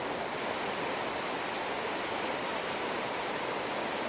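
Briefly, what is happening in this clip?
River rapids rushing steadily over rocks, a constant even white-water noise.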